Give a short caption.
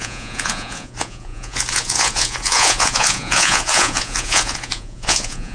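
A 2020 Panini Prism cello pack of trading cards, its plastic wrapper crinkling and tearing as it is opened by hand.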